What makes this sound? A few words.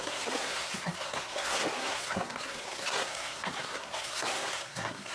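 water splashing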